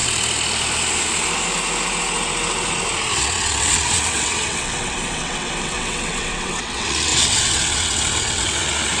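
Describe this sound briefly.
Sonalika DI 745 tractor's three-cylinder diesel engine running steadily under load as it pulls a rotavator through flooded paddy mud, its pitch shifting slightly a few times.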